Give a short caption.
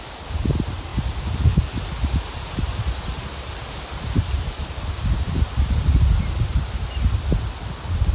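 Wind buffeting the microphone in irregular gusts of low rumble, with a few faint, short bird chirps.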